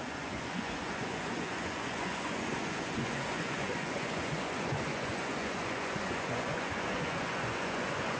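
Rocky mountain stream rushing over boulders and rapids: a steady, even wash of running water.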